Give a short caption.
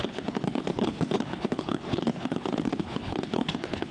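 Daytime aerial fireworks.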